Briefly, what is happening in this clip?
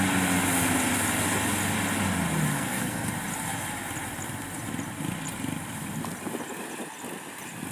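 An engine running steadily.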